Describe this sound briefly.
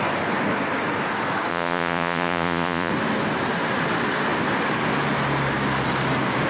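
Steady noise of busy city road traffic, cars passing close by.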